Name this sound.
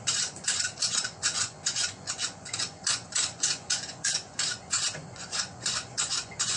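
vegetable peeler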